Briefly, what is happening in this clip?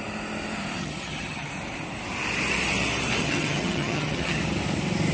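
Road traffic passing close by: motorcycles and cars going past over the steady low drone of a heavy truck's diesel engine. The truck is a Volvo FM12 tractor unit creeping nearer under a very heavy transformer load.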